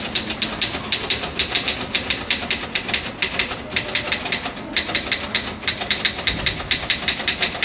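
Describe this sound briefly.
Fast typing on a keyboard.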